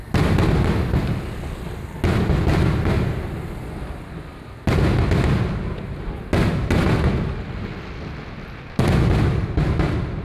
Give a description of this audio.
Traditional Festivals, Fireworks sound, Traffic Sound, Please turn up the volume a little. Binaural recordings, Sony PCM D100+ Soundman OKM II